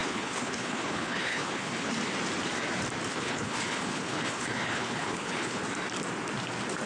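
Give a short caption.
Footsteps on a thin layer of fresh snow: light, irregular crunches and ticks over a faint steady hiss.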